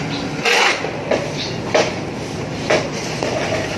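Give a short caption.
A metal shovel digging into and turning a pile of damp composting sawdust.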